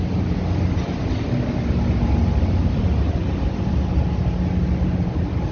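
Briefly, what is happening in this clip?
Steady low rumble and hum of an underground metro station, with no distinct events standing out.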